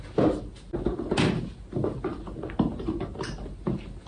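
Handling and opening an empty white cardboard box: a string of taps, clicks and scrapes of cardboard as the lid is worked off the base. The sharpest clicks come about half a second in and again about one and a half seconds in.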